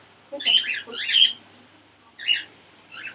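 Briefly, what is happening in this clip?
A bird squawking and chirping in short, high calls, grouped one to three at a time.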